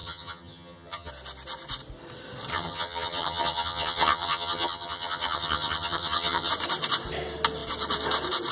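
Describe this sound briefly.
Garlic cloves rubbed rapidly back and forth on a flat metal grater.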